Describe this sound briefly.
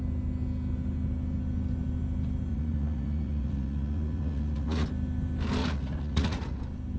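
Steady low mechanical drone of running machinery.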